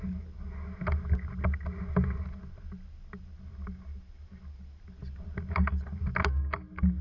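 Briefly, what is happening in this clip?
Hunter walking through grass with a torch-lit rifle: a low rumble of handling and microphone noise with scattered footstep crunches and knocks.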